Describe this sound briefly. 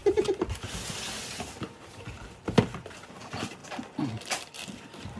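Blue cardboard parts box being handled and opened.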